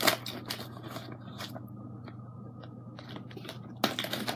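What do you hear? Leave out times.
Cotton candy being pulled apart by hand from a plastic tub: scattered soft tearing and rustling, with the plastic container crinkling now and then.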